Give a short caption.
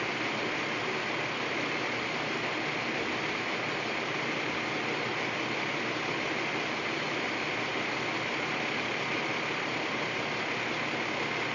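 Bucket truck's engine running steadily, with a mechanical rattle.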